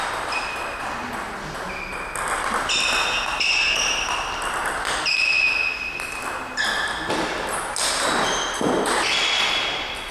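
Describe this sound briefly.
Table tennis rally: the celluloid-type plastic ball clicks sharply off the rubber bats and the table top in a quick back-and-forth, each hit with a short ringing ping.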